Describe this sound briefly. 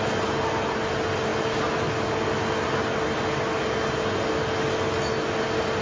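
A 2000 Mazak Multiplex twin-spindle CNC lathe running with its chuck spinning: a steady machine hum with one low held tone.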